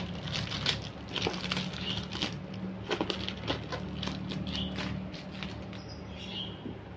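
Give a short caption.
Baby sun conures moving inside a wooden shipping box: scratching and shuffling with a few short high chirps.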